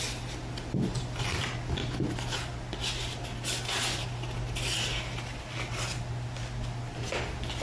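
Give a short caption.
Scissors cutting a paper plate in short, irregular snips, faint, with the paper rustling as it is handled. A steady low hum sits underneath.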